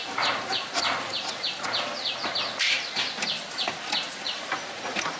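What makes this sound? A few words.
animal chirping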